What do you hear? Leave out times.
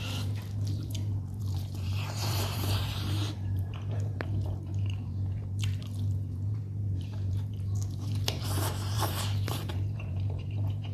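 A person eating close to the microphone: chewing and biting into a chicken leg and mouthfuls of rice eaten by hand, with crunches and sharp mouth clicks scattered throughout. A steady low hum runs underneath.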